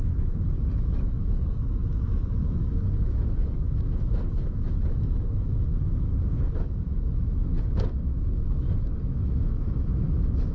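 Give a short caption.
Steady low rumble of a moving car, engine and road noise heard from inside the cabin.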